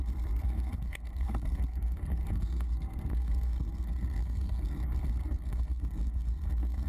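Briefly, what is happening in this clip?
Loud, steady wind buffeting on a bike-mounted camera's microphone over the rumble and rattle of a mountain bike riding fast down a dirt singletrack, with occasional sharp clicks from the bike jolting over roots and stones.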